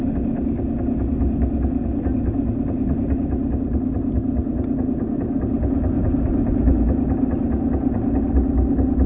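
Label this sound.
boat engine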